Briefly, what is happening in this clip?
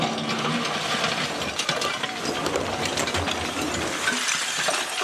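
Steel bucket of a MultiOne mini loader driving into a pile of broken terracotta roof tiles and bricks.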